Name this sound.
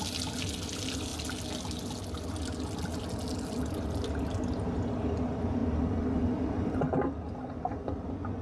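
dishwasher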